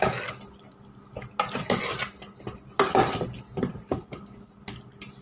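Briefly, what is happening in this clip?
Metal spoon scraping and clinking against a stainless steel mixing bowl as raw chicken wings are stirred through a turmeric marinade, in irregular strokes.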